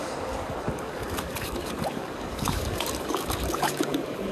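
Shallow river water trickling over the shore, with a few short splashes and knocks as a heavy waterlogged log of blackened bog wood is gripped and shifted in the water.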